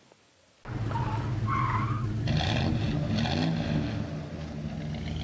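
Car engine revving hard with a short tire squeal, starting suddenly about half a second in after near silence; its pitch swings up and down, with two sharp accents near the middle.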